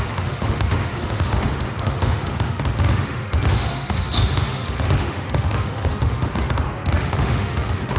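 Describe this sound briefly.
Several basketballs dribbled at once on a hardwood gym floor: a dense, continuous patter of overlapping bounces from players working two and three balls each in a passing drill.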